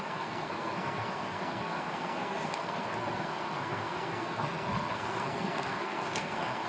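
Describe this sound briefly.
Shallow brook flowing over stones, a steady rush of water.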